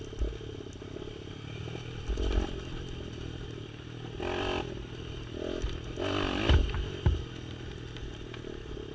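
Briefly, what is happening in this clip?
Small off-road vehicle engine running as it rides a rough dirt trail, its revs rising and falling several times, with scraping, clattering and a few sharp knocks from the bumpy ground.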